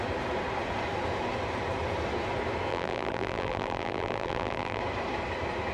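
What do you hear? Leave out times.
Freight train of tank wagons rolling past close by behind an Alstom 8K electric locomotive, with continuous loud wheel-on-rail noise.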